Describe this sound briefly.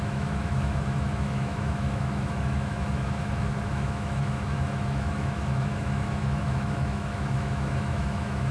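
Steady low mechanical hum from a running motor or appliance.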